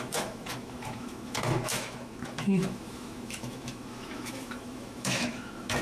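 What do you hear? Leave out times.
Expansion card being fitted back into a slot of a steel PC case: an irregular string of sharp metallic clicks and knocks from the card's bracket against the case.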